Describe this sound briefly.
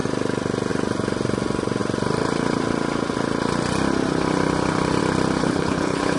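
Small single-cylinder four-stroke engine of a longtail mud motor (99cc Predator) running just after being started.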